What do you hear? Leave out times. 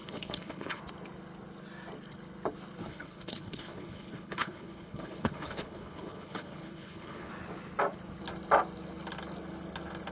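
A flounder longline being hauled by hand over the side of a small boat: water drips and splashes off the line.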